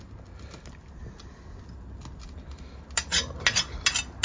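A metal ladle clinking against a pan of stew as it is stirred: about five sharp clinks close together in the last second and a half, over a low steady hum.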